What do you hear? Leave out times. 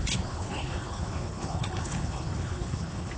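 A few light clicks and taps from small bottles and hands working in a large aluminium pot of layered biryani, over a steady low hum.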